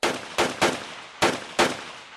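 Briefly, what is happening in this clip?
AR-style semi-automatic rifle fired in quick strings of aimed shots, each shot sharp with a short fading echo.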